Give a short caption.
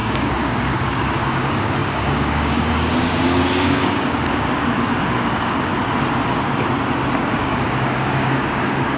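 Street traffic at night: passing cars' engines and tyres over a steady low engine hum.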